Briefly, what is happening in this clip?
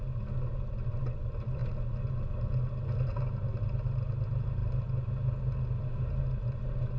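ATV engine running at a steady speed while driving, a constant low drone with no rise or fall in pitch.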